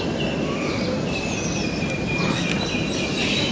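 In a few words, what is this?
forest ambience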